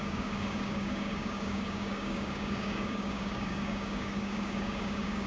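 Steady hum of a running kitchen appliance: one constant low drone under an even hiss.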